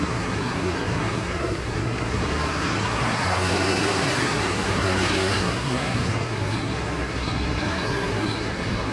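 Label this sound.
traffic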